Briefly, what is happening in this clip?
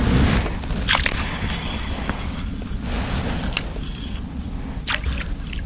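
Light metallic clinks and sharp clicks of fishing tackle as a spinnerbait with metal blades is cast from a baitcasting reel and reeled back.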